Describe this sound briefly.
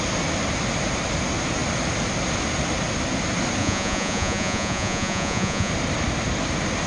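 Hayden Falls running high after heavy rain, a wide curtain of water pouring into its plunge pool: a loud, steady rush of falling water.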